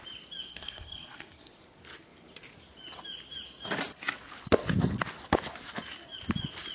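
A basketball knocks against a wooden-plank backboard about four seconds in, then a dull thud follows about a second later, as from the ball landing on packed dirt. Short runs of three or four bird chirps repeat throughout, with scattered knocks from the handheld phone.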